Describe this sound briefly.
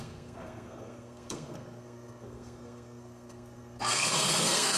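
Two light clicks.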